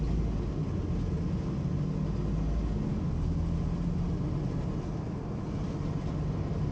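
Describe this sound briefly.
Scania N230UD double-decker bus, with its five-cylinder diesel, heard from the upper deck while under way: a continuous engine and driveline drone mixed with road rumble and interior rattles.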